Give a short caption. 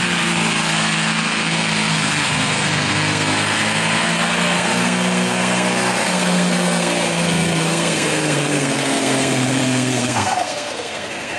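Mack semi truck's diesel engine at full power pulling a sled.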